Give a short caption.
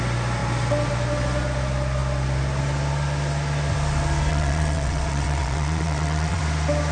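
Tour boat's engine running steadily at cruising speed, a loud low drone heard from on board.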